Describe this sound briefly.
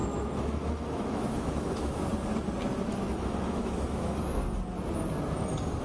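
Suitcase wheels rolling over a concrete walkway, a steady loud rumble, with brief high squeaks now and then.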